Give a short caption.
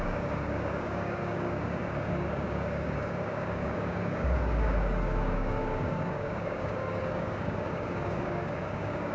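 A motor vehicle running steadily at road speed.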